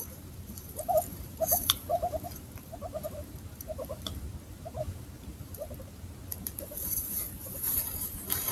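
Guinea pig making faint, short squeaks in quick clusters of two to four, repeated over several seconds, followed by a soft rustling near the end.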